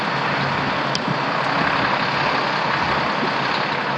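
Fire truck's engine running as the truck pulls slowly around a bend, over a steady hiss of traffic noise, with one short click about a second in.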